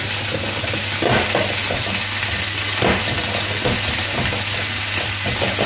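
Hands mixing and kneading pizza dough with flour in a mixing bowl: a steady rubbing, stirring sound with a few soft knocks against the bowl, about one and two and a half seconds in.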